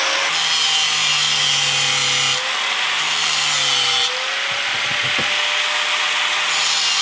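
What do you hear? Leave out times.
Angle grinder grinding the inside of a forged steel skillet.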